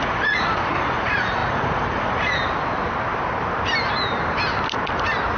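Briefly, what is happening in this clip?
Birds calling.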